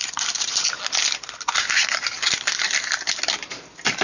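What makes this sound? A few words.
toy car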